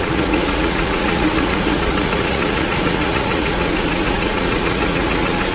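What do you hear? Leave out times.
2007 Honda Accord's 2.4-litre four-cylinder engine idling steadily with the AC compressor engaged and the radiator cooling fans running, heard from the engine bay while the AC system takes its R134a charge.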